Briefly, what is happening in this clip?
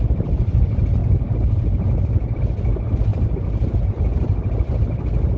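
Boat engine running steadily under way, with wind on the microphone adding a heavy, uneven rumble.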